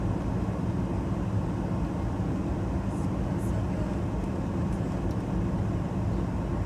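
Steady low rumble of an airliner's engines and rushing air, heard inside the passenger cabin in flight.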